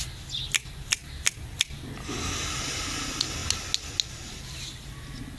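A chewy lollipop's wrapper is handled in the fingers: two quick runs of four sharp crackles, about a second apart, with a brief rustle of the wrapper between them.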